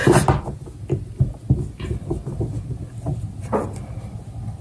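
Soft rustles and small light taps of tarot cards being handled on a tabletop, with one slightly louder tap about three-quarters of the way through.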